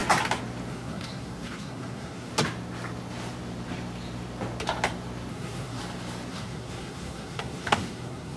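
Scattered sharp clicks and light knocks from hands handling a webcam, USB plugs and a computer mouse on a desk, over a steady low hum.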